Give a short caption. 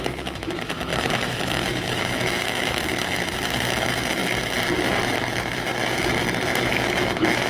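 Wire-feed welder arc crackling steadily as a bead is run along the joint between a steel tube and a plate.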